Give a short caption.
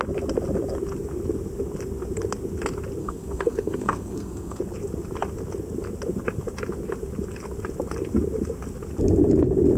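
Water noise recorded underwater.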